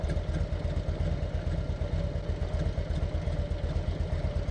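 Harley-Davidson air-cooled V-twin engine idling with a steady, even pulse while its add-on electric cooling fans run.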